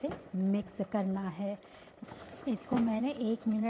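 A woman talking, with wet stirring and bubbling underneath as thick, simmering mustard greens are churned and mashed with a wooden churner in a metal pot.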